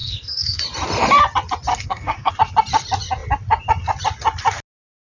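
A bird calling: a rising call about a second in, then a fast run of short, evenly repeated notes, about five a second, over a low rumble; the sound cuts off suddenly near the end.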